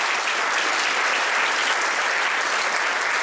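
Conference audience applauding, a steady dense clapping that starts just before and fades out about a second after.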